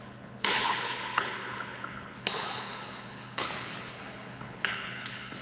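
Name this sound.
badminton racket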